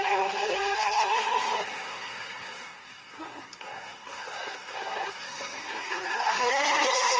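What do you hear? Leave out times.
Electric RC speed boat's motor and propeller whining at speed, the pitch wavering with throttle. The whine fades as the boat runs far off.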